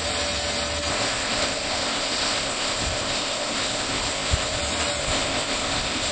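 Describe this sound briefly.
MIG welding arc crackling steadily as a bead is run along an outside corner joint of quarter-inch steel plate, fed with .030 wire at about 19.7 volts and 283 inches per minute of wire.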